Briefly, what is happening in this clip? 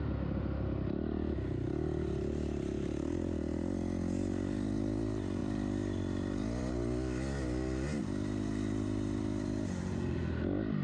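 Motocross bike engine, heard from on the bike as it is ridden hard around the track: the revs climb and drop again and again as the throttle is opened and shut through the corners and jumps.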